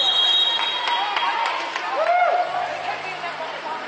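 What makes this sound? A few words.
whistle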